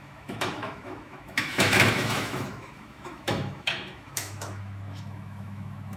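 A metal baking tray of raw meatballs slid onto the oven rack with a scraping rattle, then the oven door pushed shut with a knock and the control knob clicked. A steady low hum follows.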